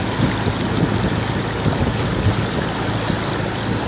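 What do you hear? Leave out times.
Motorcycle riding through floodwater: the engine running steadily under the rush and slosh of water pushed aside by the front wheel, with wind buffeting the microphone.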